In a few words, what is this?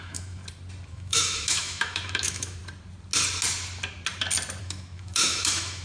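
torque wrench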